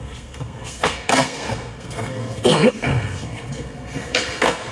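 Skateboard wheels rolling on a concrete floor, with sharp clacks of the board's tail and wheels striking the concrete as tricks are popped and landed: two quick clacks about a second in, the loudest near the middle, and another pair near the end.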